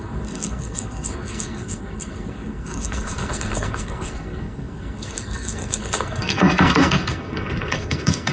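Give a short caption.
Fingers pressing and patting soft semolina dough into a metal baking tray: faint scratchy tapping.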